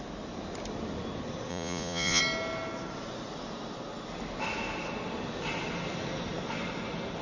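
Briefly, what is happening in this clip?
Welded square pipe roll forming line running: a steady mechanical noise from the roll stands and drives.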